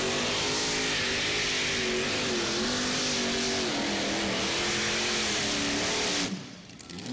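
Engine of a modified pulling tractor running loud at high revs under load, its pitch wavering up and down as it drags the sled. The sound cuts off suddenly near the end.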